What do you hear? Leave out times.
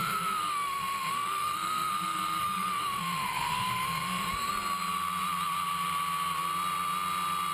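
Quadcopter's brushless electric motors and propellers, heard up close from a camera on the frame.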